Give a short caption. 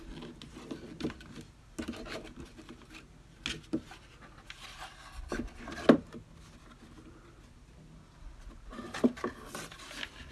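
Handling noise from a cardboard sign with a wire hanger being moved about on a worktable: scattered taps, clicks and rubbing, with a few sharper knocks.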